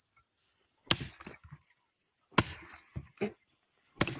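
A long-handled blade chopping into the base of a small woody stump: three sharp chops about a second and a half apart, with a couple of lighter knocks between the second and third.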